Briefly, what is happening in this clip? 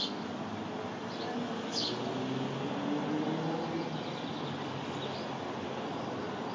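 House sparrow chirping.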